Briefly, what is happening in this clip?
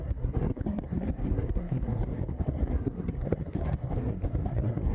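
1979 Land Rover Series 3 109" driving on a paved road at steady speed: a dense, even rumble of engine and road noise, mixed with wind buffeting the outside microphone.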